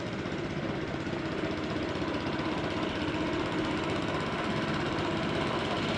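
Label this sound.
locomotive engine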